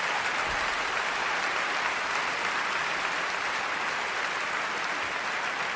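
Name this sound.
applause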